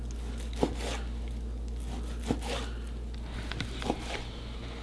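Chef's knife slicing through cooked antelope backstrap and knocking on the cutting board, about five short, sharp knocks at uneven intervals.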